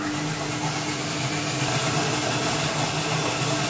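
SilverCrest Monsieur Cuisine Connect food processor running at speed 6, its blades mixing choux pastry dough. It is a loud, steady motor whir with a low hum, and it starts abruptly.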